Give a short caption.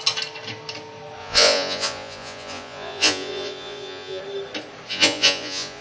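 Ratcheting torque wrench clicking in quick irregular runs as the M12 strap nuts of a Grundfos SP submersible pump are tightened in steps.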